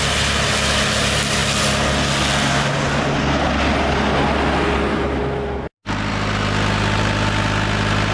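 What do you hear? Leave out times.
Valtra tractor engine running steadily under load while driving a Fella disc mower through standing grass.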